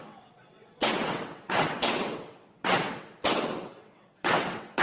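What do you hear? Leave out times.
Semi-automatic pistol fired in a long course of fire: rapid strings and pairs of sharp shots, each with a short echo.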